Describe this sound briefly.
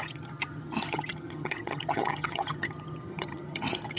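Wet mud squelching and sucking as a hand gropes inside a muddy burrow in a clay bank.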